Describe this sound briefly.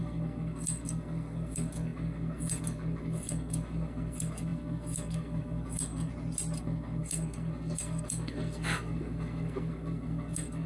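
Grooming shears snipping the face hair of a toy poodle puppy.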